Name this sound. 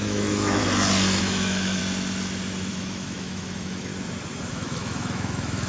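engine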